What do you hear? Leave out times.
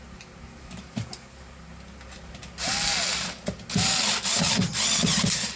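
Cordless electric screwdriver driving screws into a hair dryer's plastic housing.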